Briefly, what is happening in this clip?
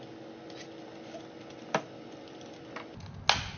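A few light clicks.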